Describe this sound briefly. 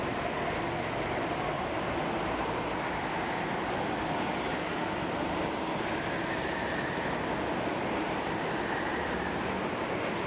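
Several go-kart engines running together in an indoor hall: a steady drone with engine tones that drift up and down as the karts lap the track.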